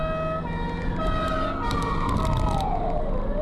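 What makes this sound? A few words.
siren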